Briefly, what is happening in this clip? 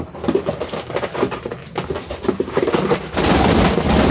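Frillback pigeons scuffling on a bedspread and flapping their wings.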